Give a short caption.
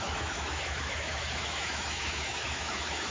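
Belt filter press running while dewatering mud: a steady low hum from its drive, with the hiss of water running off the rollers.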